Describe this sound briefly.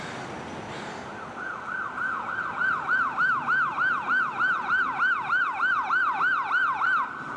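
Street traffic and engine noise build up.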